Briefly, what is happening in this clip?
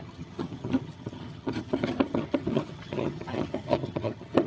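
A screwdriver prying and working along the seam of a two-tub washing machine's plastic panels, giving irregular plastic clicks and knocks.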